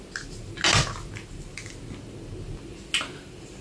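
Hard plastic PSA graded-card slabs clicking and clacking as they are handled, with one louder clack about a second in and a few lighter clicks after.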